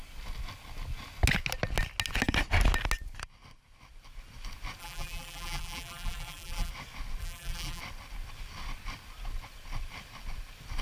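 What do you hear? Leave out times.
Low rumbling wind noise on the microphone.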